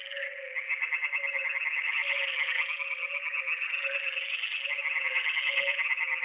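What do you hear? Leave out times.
Dense chorus of many frogs calling at once, their rapid trills overlapping in a continuous wall of sound, with a lower call pulsing evenly beneath.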